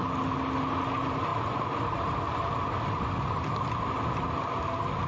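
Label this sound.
scooter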